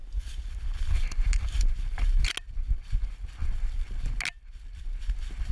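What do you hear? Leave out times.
A dog running hard through dry leaf litter, heard from a GoPro camera strapped to its back: a heavy jolting rumble with rustling footfalls.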